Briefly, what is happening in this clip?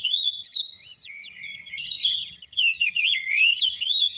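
Oriental magpie-robin (kacer) singing.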